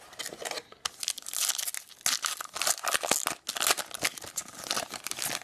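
Shiny wrapper of a 2007 Upper Deck SP Rookie Edition baseball card pack being torn open and crinkled by hand, a dense irregular crackling.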